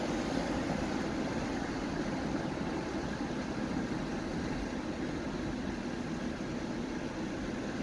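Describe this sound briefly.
Car running on the road.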